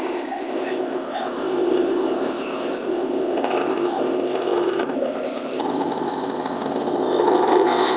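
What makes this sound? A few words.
race car engine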